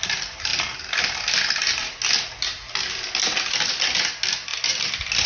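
Plastic marble run clattering: marbles clicking and rattling along the plastic tracks and funnels, with the motorized chain elevator ticking as it lifts them, in many irregular clicks.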